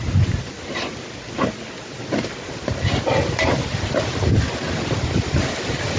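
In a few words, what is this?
spatula and wok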